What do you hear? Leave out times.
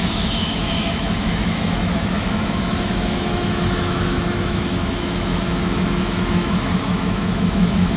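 Grand Trunk Western GP38-2 diesel locomotive, its EMD 16-645 two-stroke V16 giving a steady low rumble as it approaches at low speed.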